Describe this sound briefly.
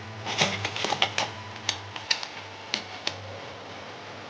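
Small cardboard box being opened by hand.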